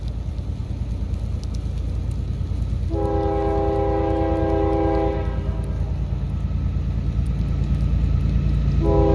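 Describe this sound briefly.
Freight diesel locomotive's multi-note chime horn sounding the grade-crossing signal.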